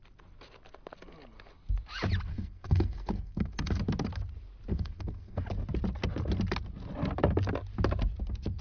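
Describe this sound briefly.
Irregular knocks, clunks and handling noise of fishing gear being moved about in a plastic kayak.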